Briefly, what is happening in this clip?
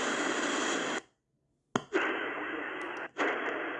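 ATS-20 receiver's speaker hissing with static across the 27 MHz CB band.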